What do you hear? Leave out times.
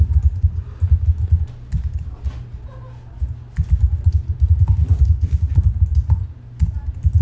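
Fast typing on a computer keyboard, in bursts of rapid keystrokes with short pauses between them, each keystroke with a deep thump.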